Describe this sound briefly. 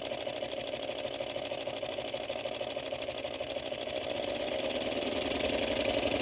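LEGO pneumatic single-cylinder engine running fast on compressed air from a hand-held blow gun: a rapid, even clatter with air hissing.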